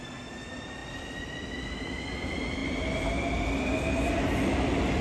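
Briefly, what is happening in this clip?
Bucharest Metro train underway.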